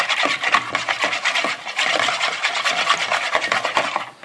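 Wire balloon whisk beating egg, milk and flour batter in a plastic bowl: rapid scraping strokes of the wires against the bowl, stopping shortly before the end.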